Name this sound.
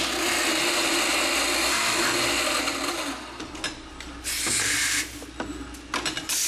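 CNC boring machine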